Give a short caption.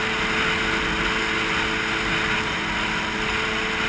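Stand-up jet ski engine running steadily at speed over the rush of water.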